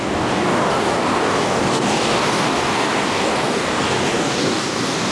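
Ocean surf washing over a rock platform: a steady rush of breaking water, swelling a little about a second in and easing off toward the end.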